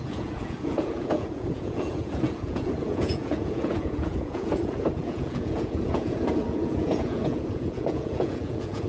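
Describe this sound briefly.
Express train 86's passenger carriage rolling along the track, heard from an open carriage window: a steady rumble with irregular clickety-clack as the wheels pass over rail joints and points.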